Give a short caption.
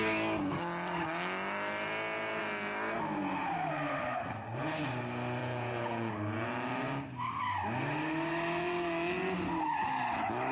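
Mazda MX-5's four-cylinder engine driven hard through an autotest course.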